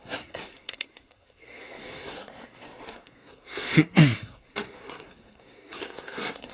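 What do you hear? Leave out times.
Someone scrambling over loose rock and gravel: irregular crunches, scuffs and scrapes.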